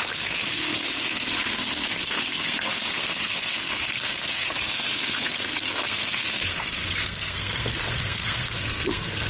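Pieces of snakehead fish deep-frying in hot oil in a pan: a steady sizzle with scattered small crackles and pops.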